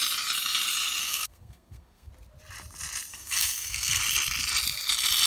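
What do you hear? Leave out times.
Aerosol can of Kaleidofoam play foam spraying out foam in two hissing bursts.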